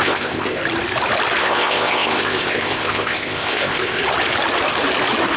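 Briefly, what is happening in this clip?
Floodwater sloshing and splashing around someone moving through it.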